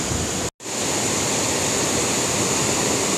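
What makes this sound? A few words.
waterfall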